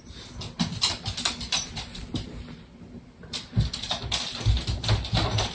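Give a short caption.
Rustling and soft irregular bumps of a knit blanket being spread and tucked into a bassinet by hand, close to the microphone.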